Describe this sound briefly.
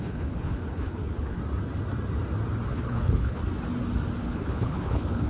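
Amphibious duck boat's engine running with a steady low rumble.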